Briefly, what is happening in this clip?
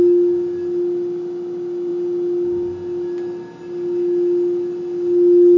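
Quartz crystal singing bowl sounding one steady, pure tone as a mallet is drawn around its rim, the tone swelling and fading in slow waves. Several short sounds of another kind cut in over it now and then.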